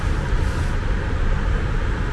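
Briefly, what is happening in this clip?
A steady low rumble of room background noise.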